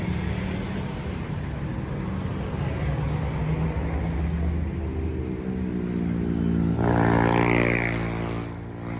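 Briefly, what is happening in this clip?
Road traffic passing close by: motor vehicles drive past one after another.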